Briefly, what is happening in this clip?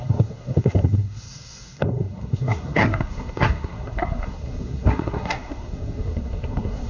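Hands handling a bolt and parts on a wooden tabletop right beside the microphone: irregular knocks, clicks and low thumps.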